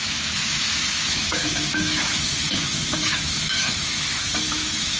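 Sausage slices sizzling in a large black iron pot as a long stainless-steel paddle stirs them. From about one and a half seconds in, the paddle scrapes and clanks against the pot every half second or so, and some strikes ring briefly. The sausage is being browned to render out its fat.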